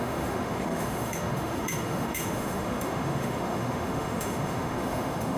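Metal forks clinking against plates as two people cut and eat: four or five short sharp clinks, the loudest about two seconds in, over a steady room hiss.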